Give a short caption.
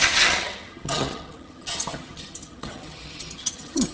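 Irregular handling noises from working fibrous insulation and metal hose clamps: rustles and light knocks.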